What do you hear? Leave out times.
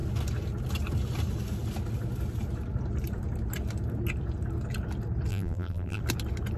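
Chewing and small wet mouth clicks of a person eating fried snacks, over a steady low hum of a car cabin.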